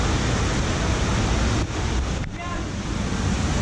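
FlowRider surf simulator's pumped sheet of water rushing steadily up its ramp, with a brief dip in loudness about halfway.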